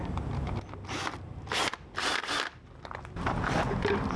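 Handling noises on gravel: three short scraping, crunching sounds, then a few light clicks and a sharp knock near the end.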